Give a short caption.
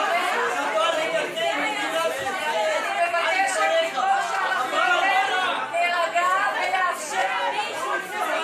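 Many voices talking over one another in a large hall, a loud and unbroken hubbub of overlapping speech with no single speaker standing out.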